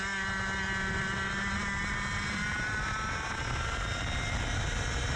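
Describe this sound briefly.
IAME KA100 single-cylinder two-stroke kart engine heard from onboard at racing speed. It revs up hard along the straights, and its pitch drops off several times as the driver lifts for corners.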